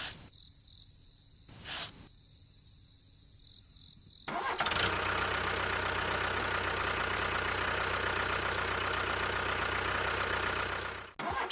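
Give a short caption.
Small motor of a miniature DIY model construction vehicle running steadily, in several cut-together stretches.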